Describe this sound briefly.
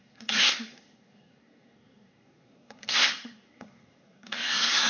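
Cordless drill boring into a wooden block in many separate trigger pulls. Each run's motor whine rises in pitch as it spins up and falls away when released. Two short blips come first.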